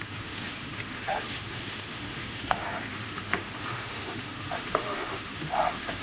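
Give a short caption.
Oil and whole spices (cumin seeds, garlic, dried red chillies, bay leaves) sizzling steadily in a non-stick frying pan on very low heat, a tadka being tempered. A plastic spoon stirs and scrapes against the pan now and then.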